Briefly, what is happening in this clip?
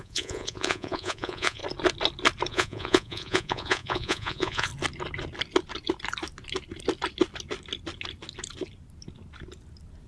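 Close-miked mukbang eating sounds: wet chewing and slurping of spicy seafood noodles, with crisp crunching bites.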